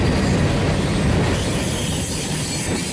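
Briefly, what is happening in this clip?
Norfolk Southern freight train's hopper and tank cars rolling past close by: a steady, loud rumble and rattle of steel wheels on the rail, with clickety-clack over the joints and high-pitched wheel squeal at times.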